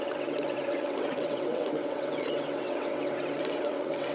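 Low, steady hum of a safari game-drive vehicle's engine idling, with faint bird or insect chirps over it and a single faint click about halfway through.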